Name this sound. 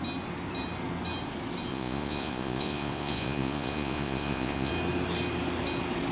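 crossing bell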